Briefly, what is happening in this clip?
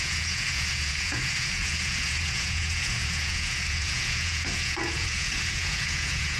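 Whole vannamei (whiteleg) shrimp with garlic sizzling steadily as they fry in a metal pan. A few light clicks of a spatula against the pan come through.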